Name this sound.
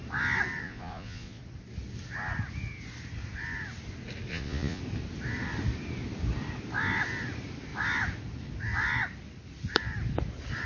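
crow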